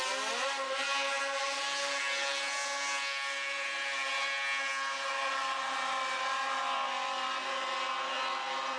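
Racing snowmobiles revving hard off the beach start, their pitch climbing sharply, then holding a steady high engine whine at full throttle as they skim across open water.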